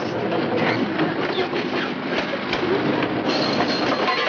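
Rattling and banging of loose gear in a small boat's cabin as it rocks hard in rough water, a continuous clatter of many quick knocks. It turns brighter and hissier near the end.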